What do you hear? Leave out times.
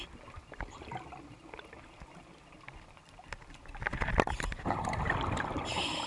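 Underwater breathing of a diver on a surface-supplied hookah air line.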